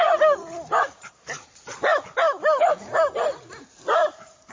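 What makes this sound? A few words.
dog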